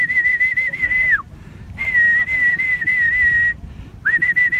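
Whistling in long blasts at one steady, slightly warbling pitch, three in a row with short gaps between them, used by a pigeon fancier to call racing pigeons down into the loft.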